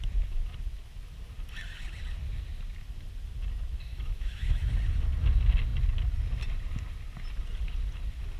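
Low, uneven rumble of wind and water around a small boat on a lake, swelling about halfway through, with a few faint clicks.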